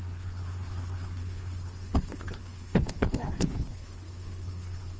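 Steady low electrical hum, with a short cluster of sharp clicks and knocks from about two to four seconds in, in the middle of handling trading cards.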